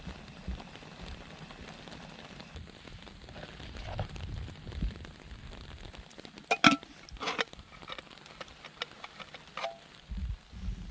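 Rice boiling in a camping pot on a gas canister stove, a soft steady bubbling hiss. Then a few sharp metallic clinks of cookware being handled, the loudest about seven seconds in, with low thumps near the end.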